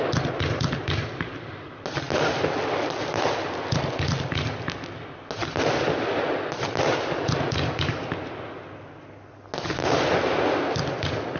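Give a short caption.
Consumer firework battery firing.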